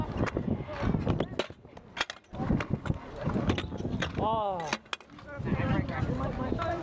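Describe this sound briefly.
Stunt scooter riding on concrete: the small hard wheels roll with a steady rumble, broken by many sharp clacks and knocks as the scooter lands and its deck and bars hit the ground.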